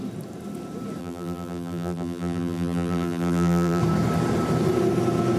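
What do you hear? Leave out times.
Wengernalpbahn electric rack-railway train passing close alongside, its motors giving a steady whine and hum that grows louder as it draws level.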